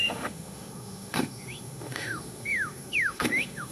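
Small birds chirping with short, quick down-slurred whistles, scattered through, sometimes two or three in quick succession. Two sharp knocks of toy cars being handled come about a second in and again past three seconds.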